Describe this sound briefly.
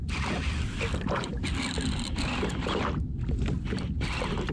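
Water splashing in irregular bursts around a jet ski on the sea, over a steady low rumble.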